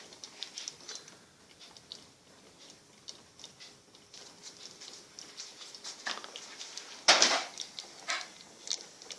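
Scattered soft clicks and ticks from a stainless steel pot of congee being stirred with a metal ladle, with one louder clatter about seven and a half seconds in.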